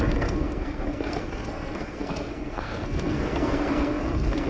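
Mountain bike riding down a dirt flow trail: tyres rolling over the ground, the bike rattling with scattered clicks over bumps, and wind buffeting the helmet camera's microphone, all under a steady low drone.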